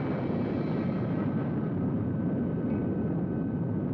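Steady deep roar of a rocket engine in flight, its higher hiss thinning slightly over the seconds.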